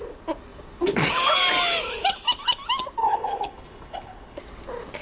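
A young child bursting into loud laughter about a second in, followed by a run of short quick giggles that fade out.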